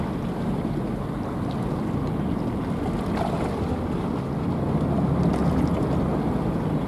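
Steady low rumble of wind on the microphone, mixed with the distant engines of a large bulk carrier and its assisting tugboats.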